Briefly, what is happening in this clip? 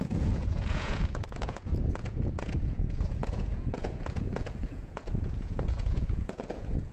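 Aerial fireworks display.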